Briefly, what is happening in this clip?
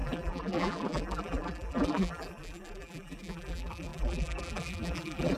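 Mountain bike descending a rough dirt forest trail at speed: wind buffeting the microphone, tyres rolling over dirt and roots, and the bike rattling and knocking over bumps, with a thin steady high whine throughout.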